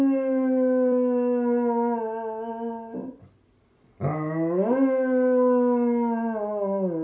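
Basset hound howling: two long howls with a short breath between. The first is held at a steady pitch for about three and a half seconds, and the second swoops up in pitch as it starts, then holds and sags slightly.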